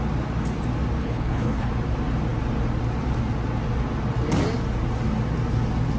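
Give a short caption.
Steady low drone of running machinery, with a constant low hum throughout.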